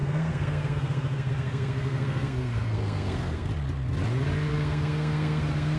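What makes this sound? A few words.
snowmobile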